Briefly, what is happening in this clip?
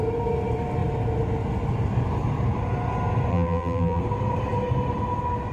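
Conventional electric multiple unit (EMU) local train pulling away and gathering speed. Its motors whine in several tones that climb steadily in pitch over a steady rumble from the wheels on the rails.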